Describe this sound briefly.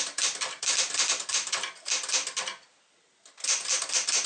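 Sears Citation manual typewriter (a Smith-Corona Galaxie) being typed on at a brisk pace: a rapid, uneven run of sharp keystroke clacks as the typebars strike the platen.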